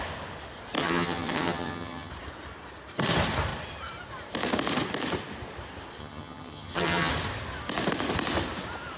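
Aerial firework shells bursting overhead: about nine sharp bangs at irregular intervals, each fading off over a second or more.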